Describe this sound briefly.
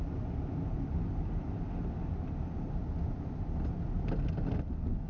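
Car running along a snowy street, with engine and tyre noise heard from inside the cabin as a steady low rumble.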